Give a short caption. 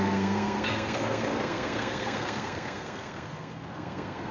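Lamborghini Aventador's V12 engine idling with several short rev blips, its pitch rising and falling.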